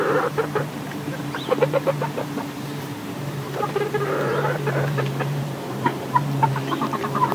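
Hens clucking softly as they peck at scattered corn kernels on the ground, with many short ticks of pecking and scratching.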